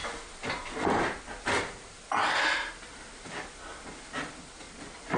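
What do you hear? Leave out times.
A length of pine trim being handled against the wooden ceiling and wall: a few sharp wooden knocks.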